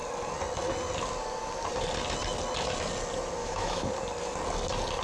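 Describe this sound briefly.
Electric hand mixer running with a steady hum, its beaters working through a bowl of cream cheese frosting, with a few light knocks against the bowl.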